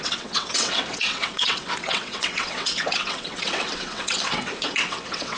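People chewing and biting food, with many short mouth clicks and smacks scattered through and a few sharper ones standing out.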